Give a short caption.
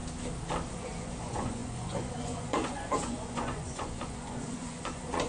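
Wooden spatula knocking and scraping against a stainless steel frying pan as bagoong (shrimp paste) is stirred.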